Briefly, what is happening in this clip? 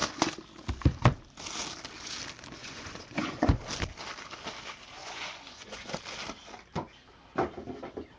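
A sealed trading-card box being unwrapped and opened by hand: plastic wrap tearing and crinkling, and cardboard scraping and rubbing.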